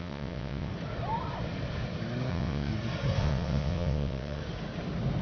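Steady low rumble of wind on the microphone mixed with small waves washing onto the beach.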